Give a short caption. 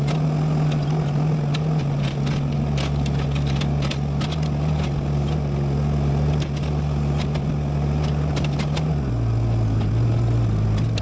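Excavator's diesel engine running steadily under load.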